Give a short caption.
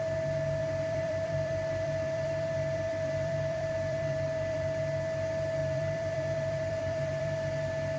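Vacuum pump running steadily, holding vacuum on a resin-infusion bag.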